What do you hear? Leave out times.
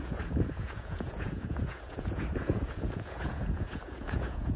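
Footsteps walking on a wet, mushy dry-lake mud crust, a string of irregular soft steps over a steady low rumble.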